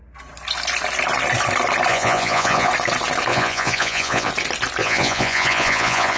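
Boiled pork pieces going into hot oil in a steel saucepan: the oil starts to sizzle and crackle hard just under half a second in and keeps spattering densely as the meat fries.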